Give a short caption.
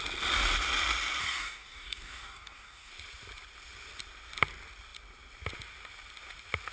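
Hiss and scrape of skis or a snowboard sliding over packed, tracked piste snow, with wind rumbling on the camera's microphone.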